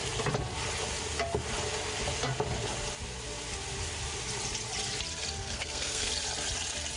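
Pork pieces sizzling in a stainless steel pot as a wooden spoon stirs them, knocking against the pot every second or so. Near the end, water poured in from a jug splashes into the pot.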